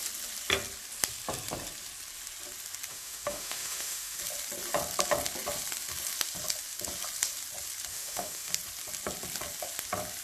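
Diced potatoes, green beans and onion sizzling in oil in a skillet, with a wooden spatula scraping and knocking against the pan now and then as they are stirred, a cluster of knocks about four and a half seconds in.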